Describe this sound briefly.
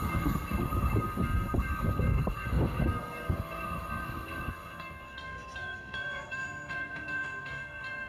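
Metrolink passenger train passing at speed.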